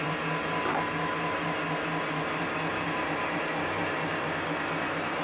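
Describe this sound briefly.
MX-210V benchtop metal lathe starting up and running steadily.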